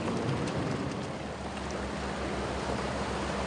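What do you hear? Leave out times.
Muddy floodwater rushing over rocks in a steady flow.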